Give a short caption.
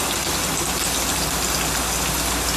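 Cornstarch-coated chicken pieces sizzling faintly in hot oil in a frying pan, with scattered light pops and clicks as more pieces are set in with metal tongs.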